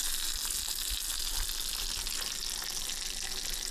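Round slices of meat sizzling in fat in a frying pan: a steady hiss with fine, fast crackling.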